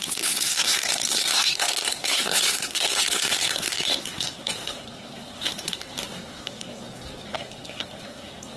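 A foil trading-card pack wrapper being torn open and crinkled by hand, a dense crackling for about the first four seconds. After that, only a few scattered light clicks as the cards are slid out and handled.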